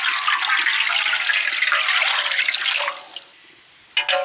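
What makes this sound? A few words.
boiling water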